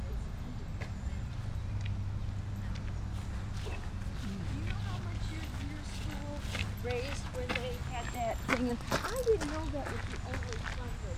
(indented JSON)
{
  "title": "Northville, MI, USA - Mill Race Village",
  "date": "2012-05-27 11:19:00",
  "description": "A morning stroll through the old village.",
  "latitude": "42.43",
  "longitude": "-83.48",
  "altitude": "246",
  "timezone": "America/Detroit"
}